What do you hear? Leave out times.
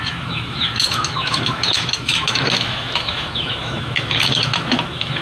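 Irregular metal clicks, clinks and scrapes of an adjustable wrench working a threaded pipe fitting, with a few short squeaks, as a 12-volt DC water pump is tightened onto its pipe.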